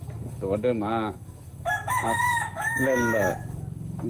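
A rooster crowing once, a high call of about a second and a half starting about halfway through, over a man's speaking voice.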